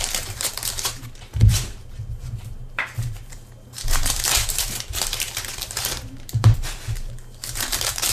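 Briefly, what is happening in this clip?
Foil wrappers of Panini Prizm basketball card packs being torn open and crinkled by hand, again and again.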